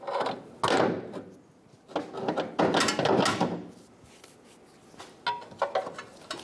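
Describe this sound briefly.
Rusty steel lower control arm of a Hyundai Sonata clunking and scraping against its mounts as it is wiggled and worked loose by hand, in several separate bursts of metal rattling and knocking.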